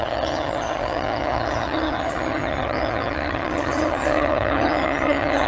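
Antonov An-124's four D-18T turbofan engines at takeoff thrust: a steady roar with a low hum in it, growing slowly louder as the freighter rolls and lifts off.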